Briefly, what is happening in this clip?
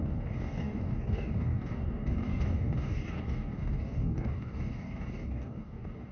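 A car driving, heard from inside the cabin: a steady low rumble of engine and tyres on the road.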